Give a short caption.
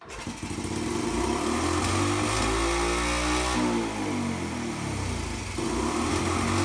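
1981 Honda Passport C70 (Super Cub) 72cc single-cylinder four-stroke being kick-started.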